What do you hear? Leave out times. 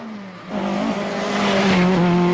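Rally car engines at full throttle, one car after another, about five passes. Each one revs high and climbs through the gears with quick shifts, swells as the car approaches and falls away as it passes. The first is a Subaru Impreza rally car.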